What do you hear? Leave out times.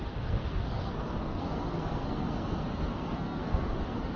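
Rough Baltic Sea surf breaking on a sandy beach, with strong gusting wind buffeting the microphone in a low rumble.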